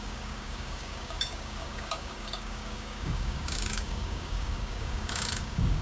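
Light metallic clicks of parts being handled, then two short rasps of a socket ratchet working a bolt on the engine's intake, over a steady low hum.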